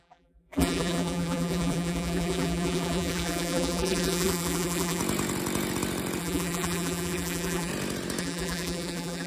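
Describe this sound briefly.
Echo CS5000 two-stroke chainsaw being pull-started. A couple of short bursts come from the starter pulls.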